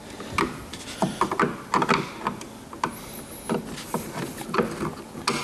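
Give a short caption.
Phillips screws being tightened with a hand screwdriver through a speaker grill into a plastic motorcycle saddlebag lid: irregular small clicks and knocks of the screwdriver and plastic parts.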